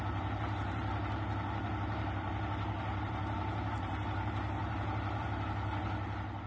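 A Class 55 Deltic diesel-electric locomotive idling steadily, its Napier Deltic two-stroke opposed-piston diesel engines giving a loud, even, low hum with a fine rapid pulse.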